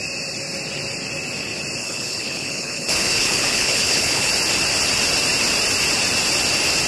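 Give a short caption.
Jet engines running steadily: a high turbine whine over a rush of noise.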